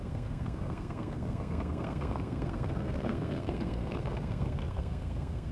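Suitcase wheels rolling across a floor: a soft, rough crackling rattle that builds and then eases off toward the end.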